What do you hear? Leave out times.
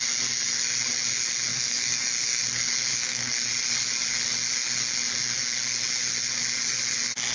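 MIG welder arc on steel.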